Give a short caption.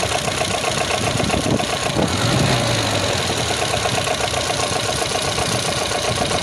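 Volvo B20 2.0-litre pushrod four-cylinder engine idling, with a fast, even ticking clatter running through it. The sound comes from a worn fiber timing gear, the wear that also makes the ignition timing bounce at idle.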